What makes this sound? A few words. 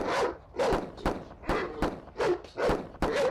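dog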